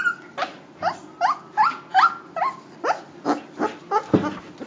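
Siberian husky puppy yelping in a rapid series of short squeals, more than a dozen at about three a second, each rising in pitch, while its mother mouths and grabs it.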